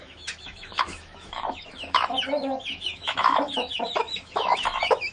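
Broody hen clucking on her nest, with her newly hatched chicks peeping in short, high calls again and again.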